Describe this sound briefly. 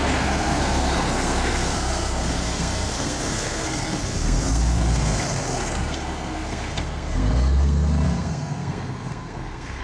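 Iveco Acco garbage truck's diesel engine running.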